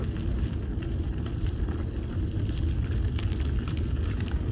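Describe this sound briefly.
Wind rumbling on the microphone, with a scatter of crackles and clicks from tyres rolling over a sandy dirt road.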